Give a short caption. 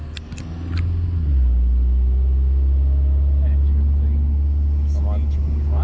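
Small car's engine and road noise heard from inside the cabin while driving at low speed.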